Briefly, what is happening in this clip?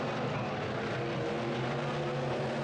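A field of Sport Mod dirt-track race cars running at racing speed, their V8 engines blending into a loud, steady drone.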